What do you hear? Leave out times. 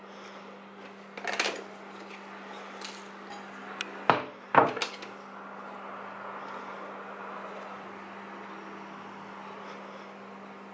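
Kitchen handling sounds as dough is cut away around an upturned ceramic plate on a silicone pastry mat.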